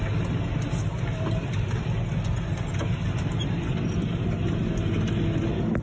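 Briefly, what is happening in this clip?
John Deere 6215R tractor's six-cylinder diesel engine running steadily under load while ploughing, heard from inside the cab as a low drone.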